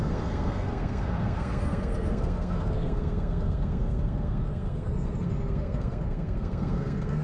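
Motorcycle ride heard from the bike: a steady rush of wind over the microphone with the engine running beneath it. The engine's pitch rises near the end.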